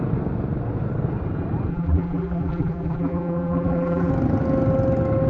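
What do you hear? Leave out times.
Dense city street traffic, the steady running of many motorcycle and car engines.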